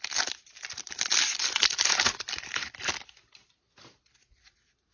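Foil wrapper of a Magic: The Gathering booster pack crinkling and tearing as it is ripped open by hand, for about three seconds. After that, only faint rustles and light clicks as the cards are handled.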